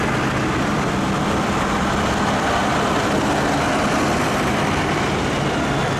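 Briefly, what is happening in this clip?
A procession of diesel tractors driving past one after another, engines running steadily with tyre noise on the wet road.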